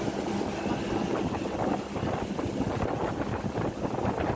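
Motorboat engine running with a steady hum, under heavy wind buffeting the microphone as the boat moves.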